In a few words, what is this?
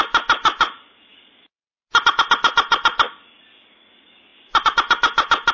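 bird call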